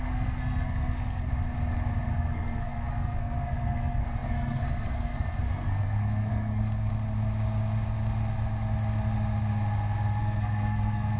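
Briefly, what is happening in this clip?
Peugeot Citycom 300i scooter's single-cylinder engine running steadily at road speed, with wind rushing over the microphone.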